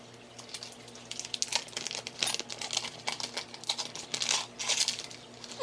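Paper wrapper being peeled off a stick of butter, crinkling and crackling irregularly as it is pulled away.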